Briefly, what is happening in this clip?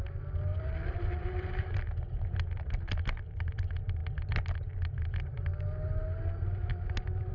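Ride on a Beaster BS11 electric scooter: steady low wind and road rumble.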